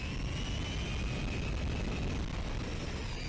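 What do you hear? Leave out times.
Hobbywing 2200kv brushless motor and spur-gear drivetrain of a 1/10 Traxxas E-Revo RC truck whining under throttle.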